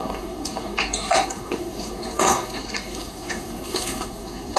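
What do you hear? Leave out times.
A metal fork clinking against a ceramic bowl of noodles while eating: several short, sharp clinks.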